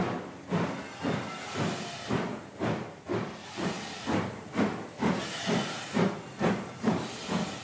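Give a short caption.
2-6-2 tank steam locomotive starting away.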